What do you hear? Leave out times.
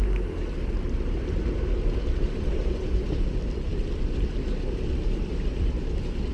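Ford Ranger T6 pickup wading up a shallow river.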